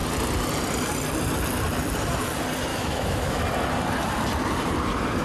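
Steady road noise of a vehicle moving over a rough, broken road, with a heavy low rumble.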